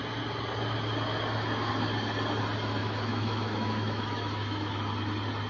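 Heavy diesel engines of a timber truck and a crawler bulldozer running hard on a steep muddy slope: a steady low drone, a little louder after about a second.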